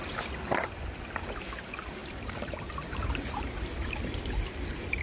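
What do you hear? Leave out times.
Shallow, rocky stream trickling over stones, a steady water sound with a low rumble underneath.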